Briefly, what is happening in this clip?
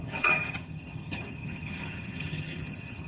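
Spatula stirring thick cooked semolina dough in a pan, soft squishing and scraping.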